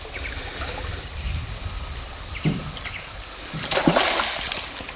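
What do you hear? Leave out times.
Outdoor river ambience.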